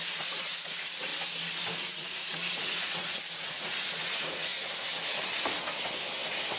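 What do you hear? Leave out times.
The Iron Horse, a 1909 H.K. Porter steam locomotive, running past with steam hissing, its wheels and coach rolling on the rails.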